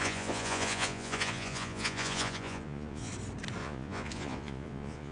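Thin paper sandwich wrapper crinkling and rustling as it is opened by hand and the sandwich is pulled out, with many quick crackles that are busiest in the first few seconds and thin out after that.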